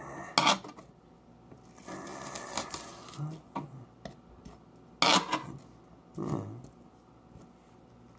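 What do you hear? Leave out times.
Chef's knife chopping diced onion on a cutting board.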